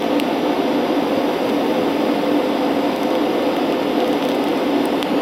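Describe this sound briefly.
TIG welding arc brazing a radiator tank with silicon bronze filler rod.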